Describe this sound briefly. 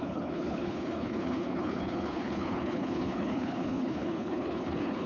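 Steady diesel engine drone of a Doosan DX300LC crawler excavator working, with a held low hum, and a Volvo articulated dump truck's engine running with it.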